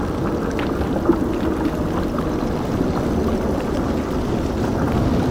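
Steady low watery rumble of underwater ambience, with a faint click just under one and a half seconds in.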